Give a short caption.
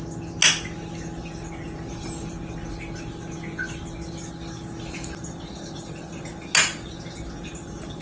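Mantis shrimp striking a crab with its clubs.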